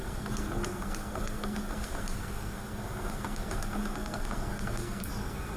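Light, irregular clicks and taps of a stylus on a drawing tablet as short dashed lines are drawn, over a faint low steady hum.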